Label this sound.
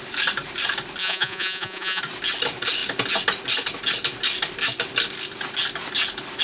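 ratchet wrench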